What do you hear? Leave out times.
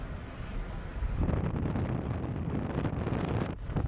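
Road noise inside a moving car: a steady rumble of engine and tyres.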